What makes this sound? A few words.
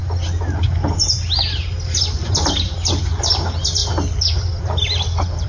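bird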